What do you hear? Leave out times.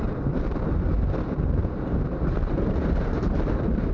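Tram running along the rails, heard from inside the cab.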